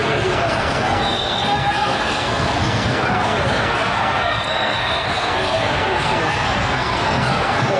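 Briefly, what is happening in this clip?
Live gym sound at a basketball game: many overlapping voices from players and spectators echoing in a large hall, with a basketball bouncing on the hardwood floor. Several short high squeaks come through at intervals.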